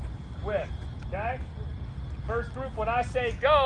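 High-pitched girls' voices talking and calling out, a few words at a time and then more busily in the second half, over a steady low rumble.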